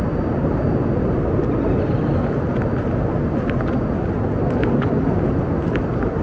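Steady low rumble of outdoor urban ambience, like distant traffic, with faint short high ticks scattered through the second half.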